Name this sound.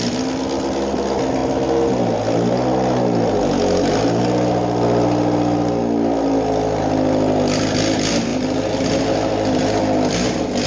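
car engine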